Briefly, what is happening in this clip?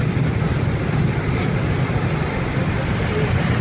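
Steady low rumble of street traffic engines.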